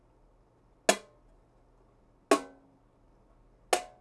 Sound effects > Objects / House appliances
METLImpt-Blue Snowball Microphone, CU Lunchbox Nicholas Judy TDC
Metal lunchbox impacts.
impact, Blue-brand, metal, lunchbox, Blue-Snowball